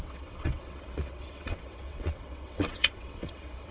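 Car cabin noise: a steady low rumble with soft knocks and thumps about twice a second, and one sharp click about three seconds in.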